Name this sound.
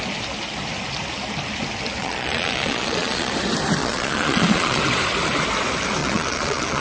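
creek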